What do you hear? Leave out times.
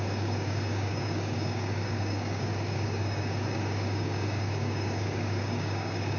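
Steady machine hum and rushing noise, unchanging throughout, with a low hum and a thin constant high-pitched whine.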